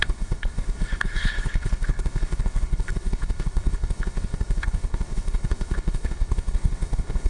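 An engine running steadily with a fast, even low putter, with a few faint clicks over it.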